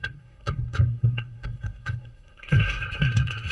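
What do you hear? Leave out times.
Galahs feeding from a seed bowl close to the microphone: dense runs of sharp clicks, taps and scrapes as their beaks pick and crack seed against the bowl, with dull knocks and thuds where the birds bump the camera.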